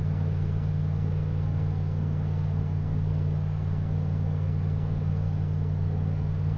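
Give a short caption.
Steady low drone of a 1998 Damon Intruder motorhome cruising at highway speed, heard inside the cab: engine and road noise together, even throughout, from an engine the owner says runs better than it ever has.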